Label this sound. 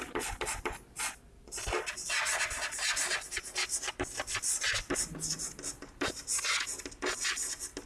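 chalk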